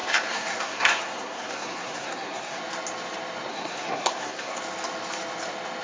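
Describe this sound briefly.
Raccoons eating dry dog-food kibble from a dish.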